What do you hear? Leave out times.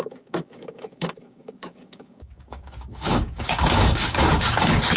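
Pull-cord manual food chopper run by yanking its string, spinning the blades with a fast, dense rattle.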